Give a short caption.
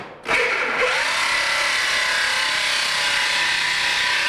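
Electric drill driving a hole saw through a wooden board, in two long runs with a short stop between, the motor pitch falling as each run winds down.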